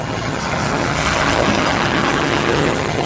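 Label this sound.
sea waves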